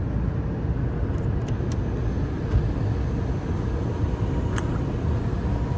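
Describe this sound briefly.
Steady low rumble and hiss inside a parked car's cabin with the engine idling and the sunroof open.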